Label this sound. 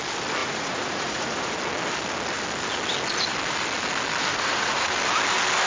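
vehicle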